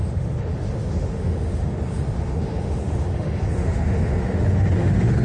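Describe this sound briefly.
Diesel semi-truck pulling a dump trailer.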